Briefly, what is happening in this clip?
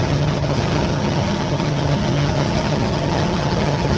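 Volvo B7TL double-decker bus on the move, heard from the upper deck: the engine drone steps up and down a few times under steady whining tones from its cooling fan, a loud vacuum-cleaner-like "mad hoover" whine, over road noise.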